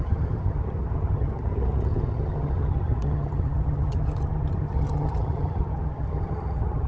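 A steady low rumble of motor-vehicle traffic, with no speech over it.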